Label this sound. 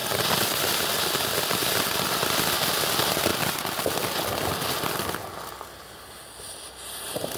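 firework fountain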